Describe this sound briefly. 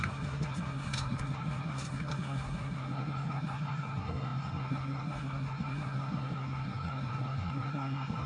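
Pickup truck engine idling steadily while the truck is eased back to a camper hitch.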